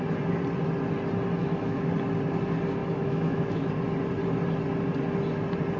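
Air fryer's fan running with a steady, unchanging hum and a constant pitched drone.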